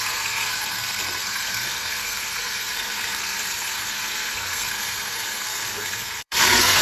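Ginger-garlic paste frying in hot oil with cumin and curry leaves in a steel pan: a steady sizzle. Near the end it breaks off for an instant and comes back louder.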